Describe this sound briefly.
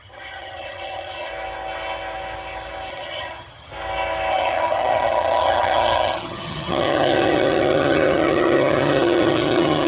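Union Pacific diesel freight locomotive's horn sounding three long blasts, a chord of several tones.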